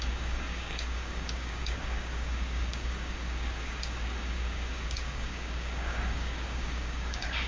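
Computer mouse clicking: faint single clicks at uneven gaps, about eight in all, with two close together near the end, over a steady low hum.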